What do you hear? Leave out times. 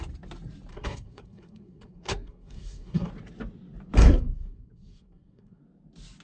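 Scattered clicks and knocks of someone climbing into a car.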